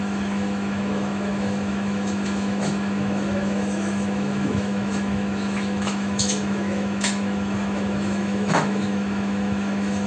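Steady low electrical hum, with a few faint clicks in the second half.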